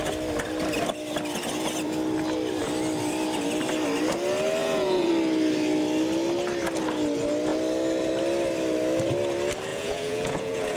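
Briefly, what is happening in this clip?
Radio-controlled monster trucks racing, their motors and gears whining together.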